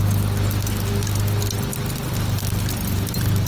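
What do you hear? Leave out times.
Burning lump charcoal crackling and popping with scattered sharp clicks over a steady low hum.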